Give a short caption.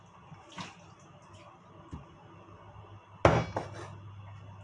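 Meat cleaver chopping raw chicken wings on an end-grain wooden chopping board.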